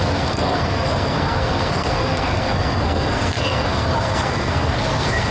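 Footsteps and rustling through dense undergrowth as leaves and stems brush past, with scattered sharp snaps and a few faint high chirps.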